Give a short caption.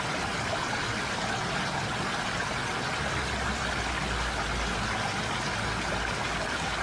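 A flowing stream: steady rushing and trickling water with an even, unbroken level.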